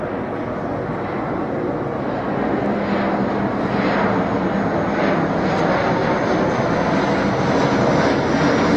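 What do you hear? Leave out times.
Bombardier Dash 8 Q400 turboprop airliner passing low overhead on approach with its gear down.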